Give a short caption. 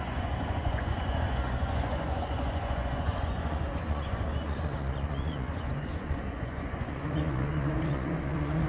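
Small single-cylinder motorcycle engine running at idle as the bike rolls slowly in gear without throttle.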